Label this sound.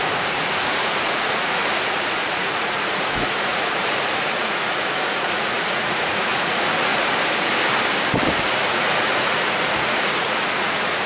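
wind and rain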